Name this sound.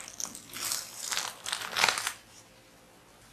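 cling film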